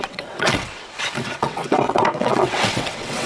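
Drawknife shaving wood on a wooden shaving horse: several short scraping strokes as shavings are pulled off the workpiece, with a couple of sharp wooden clicks about two-thirds of the way in.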